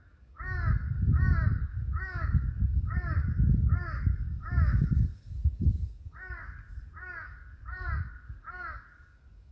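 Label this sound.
crow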